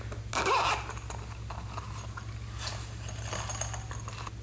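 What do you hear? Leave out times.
Hands opening small plastic cases and pouring loose glitter and sequins into a glass dish of slime.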